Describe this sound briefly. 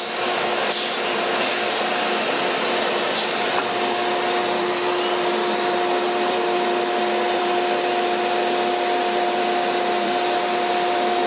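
A WO-1325 ATC CNC router's 5.5 kW water-cooled spindle running at 15000 RPM with a steady whine while an end mill cuts MDF, over the steady rush of dust extraction through the spindle's dust shoe.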